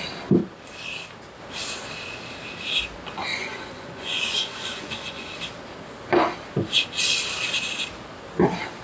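Hand plane cutting shavings along the edge of a solid-wood tabletop: about five short hissing strokes, with a few sharp wooden knocks between them. The loudest knock comes about two-thirds of the way through.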